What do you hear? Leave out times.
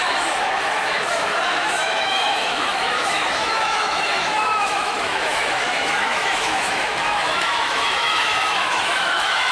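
Crowd of spectators in an indoor track arena shouting and cheering runners on during a race, many voices overlapping in a steady din.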